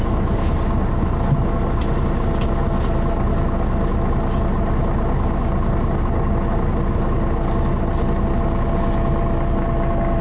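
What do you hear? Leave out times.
Mercedes-Benz O405N2 city bus running, heard from inside the passenger cabin: a steady low engine rumble.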